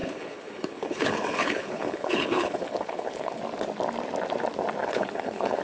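Yam curry boiling hard in a steel pot, an even bubbling and fizzing with scattered small pops. It grows louder about half a second in, once the lid is lifted off.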